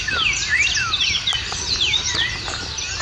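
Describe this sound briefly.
Many birds chirping in a morning chorus.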